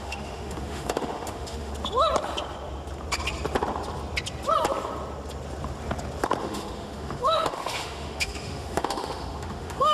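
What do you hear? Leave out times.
Tennis rally.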